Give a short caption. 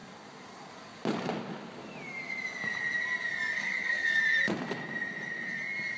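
Aerial firework shells bursting.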